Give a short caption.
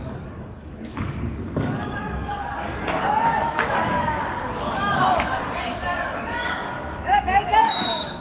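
Basketball being dribbled on a hardwood gym floor, with sneakers squeaking and voices echoing in a large hall.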